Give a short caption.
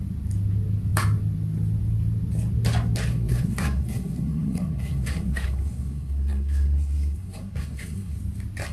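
A tarot deck being shuffled by hand, the cards flicking and slapping against each other in irregular quick clicks, over a low steady hum.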